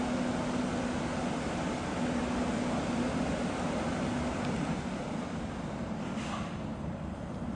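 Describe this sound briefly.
Steady rumble and hum of an underground MTR metro platform.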